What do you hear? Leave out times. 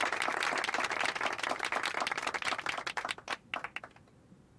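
Applause.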